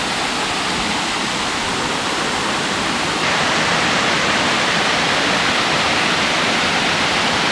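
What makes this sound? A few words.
waterfall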